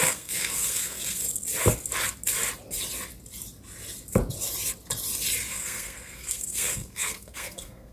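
Silicone spatula folding and stirring a wet crab-meat and cracker-crumb mixture in a stainless steel bowl: soft, irregular squishing and scraping strokes, with two dull knocks against the bowl.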